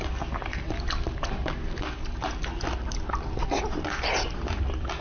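Close-miked wet mouth sounds of biting into a large wobbly jelly: repeated sharp squelchy clicks, with a longer slurping smear about three and a half seconds in.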